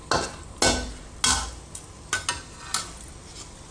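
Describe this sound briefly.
Metal spatula stirring and tossing stir-fry in a wok.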